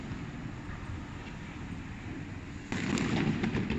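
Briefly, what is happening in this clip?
Aerial fireworks shells bursting one after another: many sharp bangs, each trailed by a rumbling echo. They come thick for most of the stretch.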